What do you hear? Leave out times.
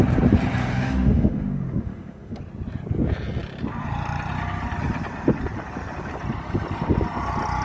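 Kubota B2741S compact tractor's diesel engine running steadily under load, driving a rotary tiller through the soil.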